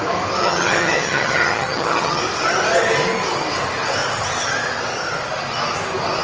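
Several electric RC off-road racing cars whining around the track at once, their motors rising in pitch again and again as they accelerate out of the corners.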